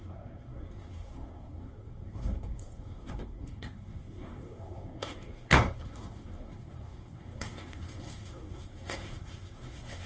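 Steady low room hum with a few small knocks and one sharp, loud thump about five and a half seconds in, from handling on the desk. A faint voice is in the background.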